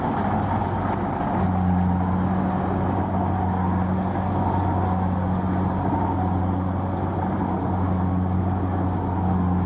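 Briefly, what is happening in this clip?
Kubota DC-70 Plus combine harvester's diesel engine running steadily as it harvests rice.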